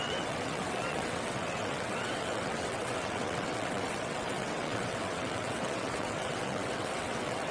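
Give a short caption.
Steady rushing noise, with faint, short, high, arched cries over it.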